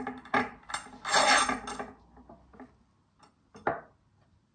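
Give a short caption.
Workshop handling noises as the steel and wooden parts of a home-built printing press are worked.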